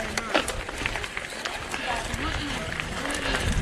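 Mountain bike rolling along a gravel track, with a low wind rumble on the helmet camera's microphone, a few sharp rattles, and people's voices talking around it.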